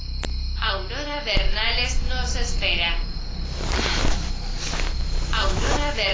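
A high, wavering voice without clear words, with a sharp click about half a second in and a thump about four seconds in.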